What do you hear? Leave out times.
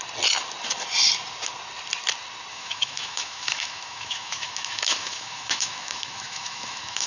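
Dry sticks and kindling being snapped and split by hand.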